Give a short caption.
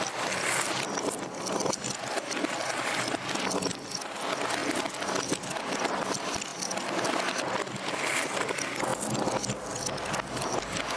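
Many marbles rolling and clattering along the wooden spiral and curved tracks of a Hape Quadrilla marble run, a continuous dense stream of small clicks and knocks as they run over the track joints and drop through the blocks.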